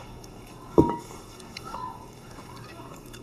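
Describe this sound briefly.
Dishes and cutlery clinking a few times.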